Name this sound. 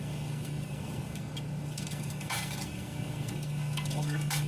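washing machine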